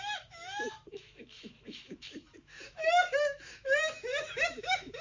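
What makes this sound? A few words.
voice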